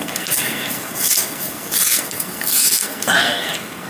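Coloured pencil (Castle Arts Gold, Hooker's Green) being sharpened in a manual sharpener: four or five short scraping turns, each followed by a brief pause.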